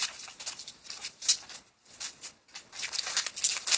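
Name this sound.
packing tape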